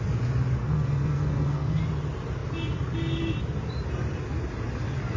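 Road traffic on a wet city street: a steady noise of engines and tyres, with a low engine hum strongest in the first two seconds. A vehicle horn toots briefly about three seconds in.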